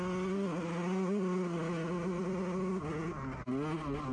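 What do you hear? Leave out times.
2001 Honda CR125R single-cylinder two-stroke motocross engine being ridden.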